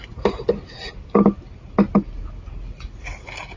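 Short, crisp crunching clicks, about six in the first two and a half seconds, then a fainter rustle: a macaque biting and chewing a piece of raw cucumber.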